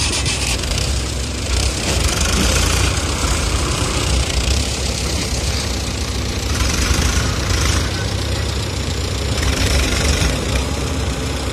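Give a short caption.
Sonalika DI 47 RX tractor's diesel engine working hard, its pitch rising and falling, as it pulls a trolley loaded with mud.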